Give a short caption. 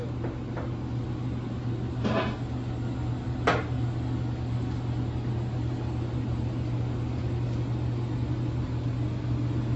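A steady low mechanical hum, with a few sharp knocks and clatters now and then.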